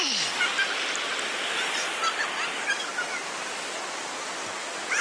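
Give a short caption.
River water splashing and rushing close to the microphone as it moves through a swimming pool at water level.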